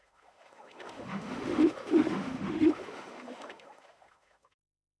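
Water splashing and gurgling that swells up, peaks in three sharp splashes about two to three seconds in, then fades away.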